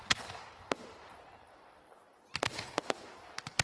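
Aerial firework shells bursting in sharp bangs: one loud report just after the start and another a moment later, then a lull, then a rapid cluster of bangs from about two and a half seconds in.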